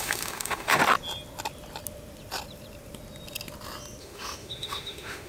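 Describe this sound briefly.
Lake water splashing as hands rinse in it at the shore.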